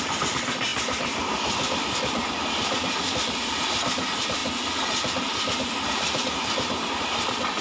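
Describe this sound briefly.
A passenger train passing close by at speed.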